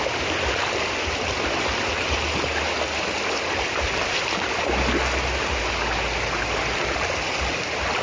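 Creek water rushing steadily, with a low rumble that comes and goes underneath.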